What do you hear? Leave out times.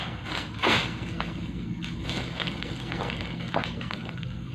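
Egrek, a long-pole sickle, hacking at oil palm frond bases.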